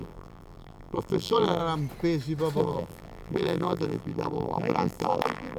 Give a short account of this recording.
Ogni giorno i ragazzi della borgata si ritrovano alle panchine davanti al campo da calcetto. Più o meno a qualsiasi ora c'è qualcuno. Parlano, discutono, ridono, commentano i fatti della borgata e quello che succede nel mondo e nella loro vita.